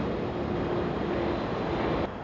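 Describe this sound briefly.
Boeing 747-400 freighter's four jet engines on landing approach: a loud, steady jet noise with engine tones slowly falling in pitch as it passes.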